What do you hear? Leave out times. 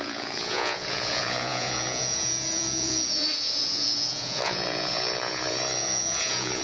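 Electric radio-controlled 3D helicopter (Mikado Logo XXtreme) flying aerobatics: a high motor and gear whine over rotor-blade noise whose pitch rises and falls in long glides as the helicopter swoops and passes.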